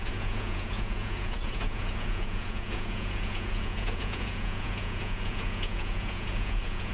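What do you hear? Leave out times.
Logging truck's diesel engine running under way, heard from inside the cab.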